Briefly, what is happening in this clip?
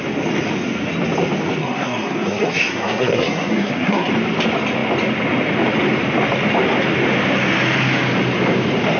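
Passenger train coaches rolling past close by, wheels running on the rails with a few sharp clicks.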